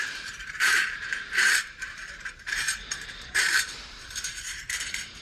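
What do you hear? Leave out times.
Irregular metallic clinks and rattles, about a dozen sharp ones, as an electric heating element's coiled resistance wire and ceramic insulators are handled and worked with pliers. A steady high tone runs underneath.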